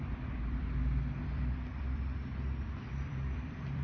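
Steady low rumble of street traffic, with no distinct events.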